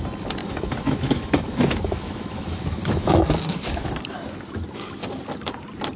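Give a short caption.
A lobster pot being hauled up the side of a small fishing boat and brought aboard: irregular knocks and clatter of the pot and rope against the hull, with water splashing off it, over a steady low rumble.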